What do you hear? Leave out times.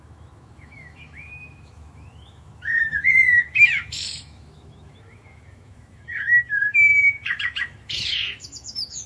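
European robin singing.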